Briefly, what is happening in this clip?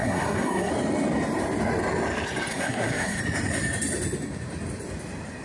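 Freight cars rolling past on jointed rail, a steady rumble with clacking wheels.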